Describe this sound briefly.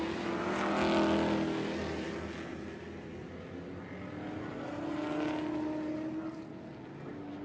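Several stock car race engines running hard as a pack of cars laps a short oval. The sound swells loudly as cars pass close and fades between passes, over and over, with the engine pitch bending up and down.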